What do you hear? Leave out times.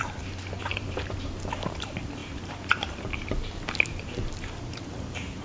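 Close-miked mouth sounds of someone chewing and crunching crisp food.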